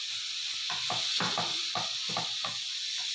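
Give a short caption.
Chicken mince frying in a nonstick pan with a steady sizzle.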